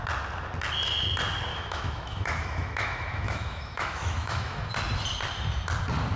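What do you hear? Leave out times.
Volleyballs being hit and bouncing on the sports-hall floor.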